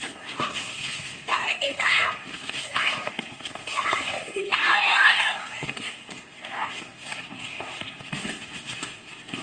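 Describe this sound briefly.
Boys' voices calling out now and then during a football game. Many small taps and slaps of running feet and sandals on hard ground run through it, with the odd kick of the ball.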